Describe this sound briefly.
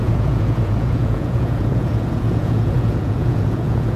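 Outdoor R22 air-conditioner condensing unit running: the compressor gives a steady low hum under the rush of air from the spinning condenser fan. It is a compressor that had been called bad, running normally with its contactor held closed.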